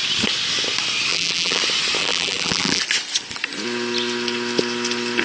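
Camcorder zoom motor whining at a steady pitch as the lens zooms, starting about three and a half seconds in, over a light outdoor hiss with a few faint clicks earlier on.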